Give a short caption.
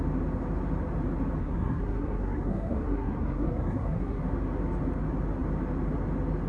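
Airbus A320-200 passenger cabin in cruise.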